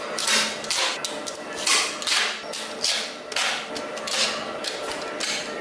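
Small magnetic balls clicking and rattling in short, irregular bursts, about one or two a second, as layers of a magnetic-ball slab are slid apart with a plastic card and snapped back into place.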